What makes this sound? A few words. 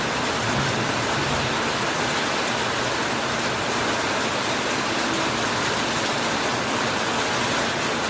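rain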